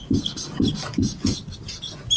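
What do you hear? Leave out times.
Marker pen writing on a whiteboard: a string of short, scratchy strokes and light squeaks as a word is written.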